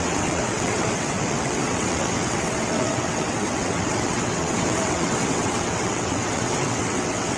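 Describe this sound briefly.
Muddy flash-flood river rushing and churning in a loud, steady wash of water noise.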